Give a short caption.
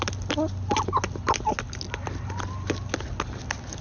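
Pullets pecking fast and irregularly at wet gruel in a small plastic container, their beaks clicking against it, with a few drawn-out chicken calls in between.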